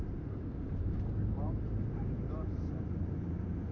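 Steady low rumble of a tour bus's engine and road noise heard from inside the moving bus, with faint snatches of voices.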